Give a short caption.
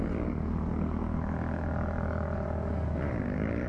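Motorcycle engine running while riding, its pitch rising and falling with speed and gear changes, over a steady low rumble.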